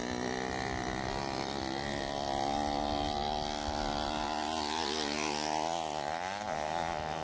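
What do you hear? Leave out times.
Racing dirt-bike engines revving up and down as the motorcycles ride the track.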